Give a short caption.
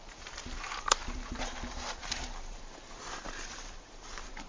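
Footsteps on the forest floor, uneven and soft.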